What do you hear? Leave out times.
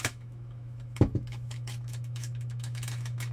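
Staples being prised out of a small stapled packet with a thin metal tool.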